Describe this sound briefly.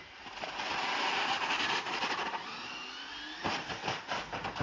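Hobao GTB brushless RC car running hard on asphalt. The motor's high whine rises and falls with the throttle over gritty tyre noise, in two long passes.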